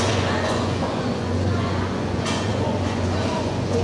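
A paper towel rustles as small citrus fruits are wiped dry by hand, with a brief burst at the start and another about two and a half seconds in, over a steady low hum.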